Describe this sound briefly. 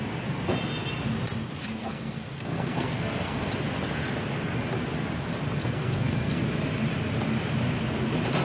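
Steady noise of motorbike and car traffic on a busy city street, with a few sharp light clinks along the way.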